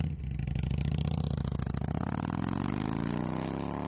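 Motorcycle engine revving: a sharp burst of throttle at the start, then the engine note climbs steadily in pitch over about three seconds as it accelerates.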